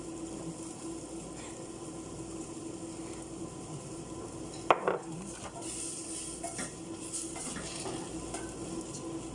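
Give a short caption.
Food sizzling in a stainless steel pot over a steady background hum.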